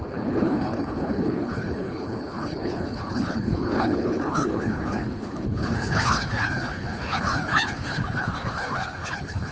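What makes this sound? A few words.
goose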